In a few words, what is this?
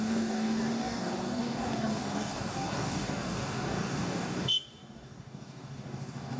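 traffic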